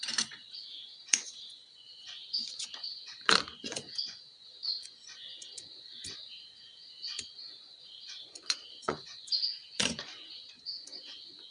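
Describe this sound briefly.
Scattered sharp clicks and knocks of bench tools being handled, among them a spring-loaded desoldering pump being cocked and fired at a transistor's solder joints, over a steady high-pitched chirping in the background.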